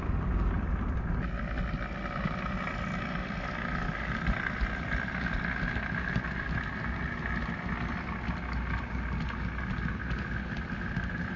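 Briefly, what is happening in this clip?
Model railway locomotive running on the layout: a steady motor and gear whine that wavers a little in pitch, over the rumble of wheels on the track.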